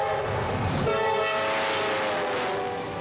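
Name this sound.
freight train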